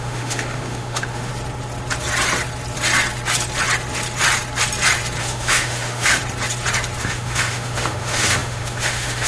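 Hands pressing and rubbing chicken pieces into breadcrumbs in a bowl: irregular scraping and rustling of the crumbs, beginning about one and a half seconds in, over a steady low hum.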